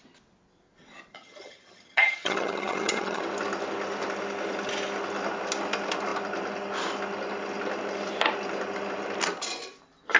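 Bench drill press switched on about two seconds in, running with a steady hum while its bit drills holes through pine boards, then stopping near the end, followed by a knock or two of the boards being handled.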